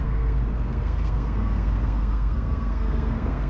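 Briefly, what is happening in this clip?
Road traffic on a busy city street: car engines and tyres making a steady rumble.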